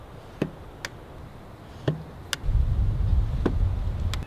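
PNW Pine dropper post being worked through its Loam lever, giving a few light, delicate clicks rather than the loud clunk of a typical dropper post. A low rumble runs through the second half.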